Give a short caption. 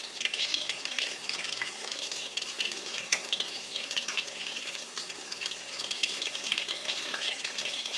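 Salmon patties frying in shallow oil in a cast iron skillet: a steady crackling sizzle as the patties are turned over with a fork.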